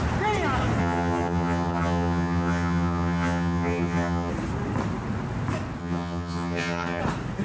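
Distant voices of basketball players calling out during a pickup game, with a few sharp knocks of a ball bouncing on the asphalt, over a steady low rumble.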